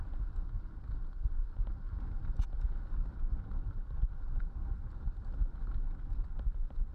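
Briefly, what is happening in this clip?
Mountain bike riding fast along a dirt forest trail, heard through a rider-mounted action camera: continuous wind buffeting on the microphone over tyre rolling noise, with occasional clicks and rattles from the bike.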